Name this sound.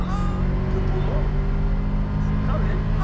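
car engine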